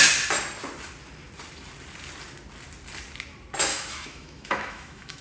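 Cling wrap and baking paper crinkling and rustling in short bursts as a rolled cake is wrapped and rolled by hand on a benchtop, with the loudest bursts just after the start and again about three and a half seconds in.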